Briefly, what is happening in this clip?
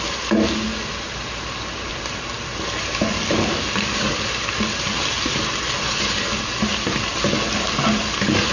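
Chopped shallots, garlic and ginger frying in oil in a pot with a steady sizzle, while a wooden spatula stirs and knocks against the pot.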